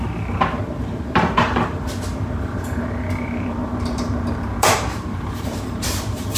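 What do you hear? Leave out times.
Cookware and utensils clattering at a stove: scattered knocks and clinks of pans and cutlery.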